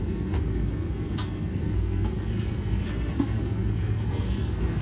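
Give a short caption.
Kobelco hydraulic excavator with a scrap shear running steadily while its jaws crunch and tear a truck's metal, with repeated sharp snaps and clanks.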